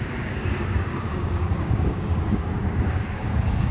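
A low, steady outdoor rumble with no distinct events.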